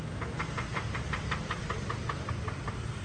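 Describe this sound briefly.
A steady low motor rumble, like an idling engine, runs throughout.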